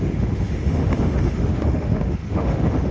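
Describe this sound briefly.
Diesel freight train passing.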